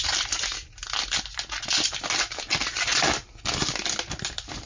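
Foil wrapper of a Pokémon trading card booster pack crinkling and tearing as it is ripped open by hand, with many quick crackles and the loudest rip about three seconds in.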